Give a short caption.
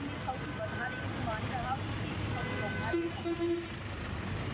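Road traffic running steadily under people talking.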